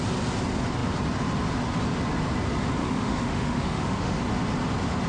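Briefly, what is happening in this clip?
John Deere S780 combine and the tractor pulling its grain cart running together while the combine harvests corn and unloads on the go: a loud, steady machinery drone with several held tones over a deep rumble.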